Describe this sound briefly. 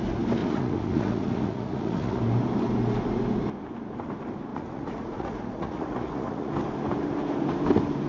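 Outboard motors of center-console fishing boats running at speed, with wind on the microphone.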